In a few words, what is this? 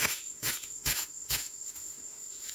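digging bar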